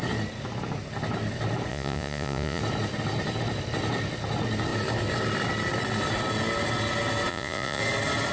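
Racing motorcycle engine running loudly and steadily.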